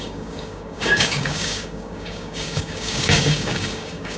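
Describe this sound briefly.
Handling noises around a serving plate of qatayef.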